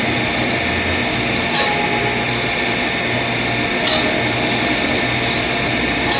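Steady room noise: a constant hiss with a low hum underneath, broken by three faint short clicks, about one and a half seconds in, halfway through and near the end.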